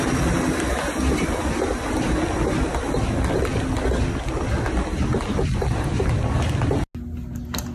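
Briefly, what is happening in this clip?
Low rumble and handling noise from a hand-held phone microphone carried while walking, with faint soft ticks that could be steps.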